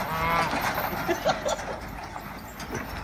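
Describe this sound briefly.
Horse-drawn cart on a dirt track.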